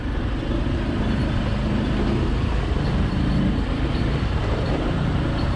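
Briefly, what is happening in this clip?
Motor scooter engine running while riding, with wind rushing over the microphone; the engine note shifts up and down a little.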